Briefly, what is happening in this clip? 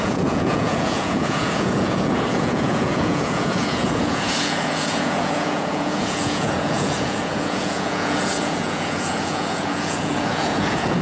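Oil products tanker's engine and funnel exhaust running with a steady low drone as the ship passes close under way.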